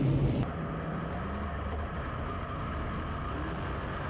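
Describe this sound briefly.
Dirt modified race cars' V8 engines running in a pack.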